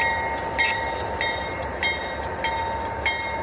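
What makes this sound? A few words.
crossing bell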